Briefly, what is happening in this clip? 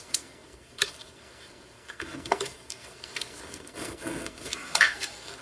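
Brittle old plastic bucket cracking and snapping in a series of sharp snaps as it is broken off hardened concrete, with scraping and rubbing against the concrete between the snaps.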